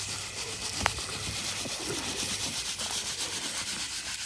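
Dry straw chaff (bhusa) pouring and rustling down onto a steel leg-hold trap set in the soil, a faint steady hiss, with a single click about a second in.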